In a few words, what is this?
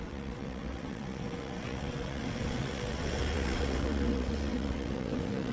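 rumble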